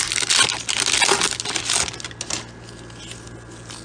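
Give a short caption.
Foil trading-card pack being torn open and crinkled.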